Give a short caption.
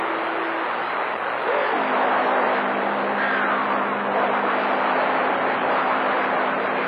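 CB radio receiving channel 28 skip.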